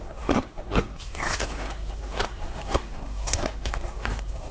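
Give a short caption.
Biting and chewing chunks of frozen freezer frost and ice.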